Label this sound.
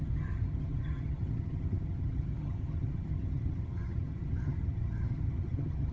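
cricket bat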